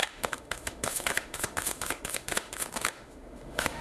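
A tarot deck being shuffled by hand: a quick, uneven run of card flicks and slaps that stops about three seconds in.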